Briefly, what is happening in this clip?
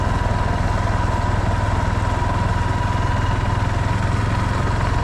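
Yamaha Serow dual-sport motorcycle's single-cylinder four-stroke engine running steadily while the bike is ridden along, heard from on board with road noise.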